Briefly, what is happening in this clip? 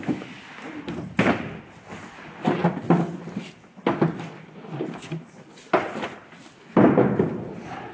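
Wooden crates, trunks and set pieces being set down and pushed about on a stage floor.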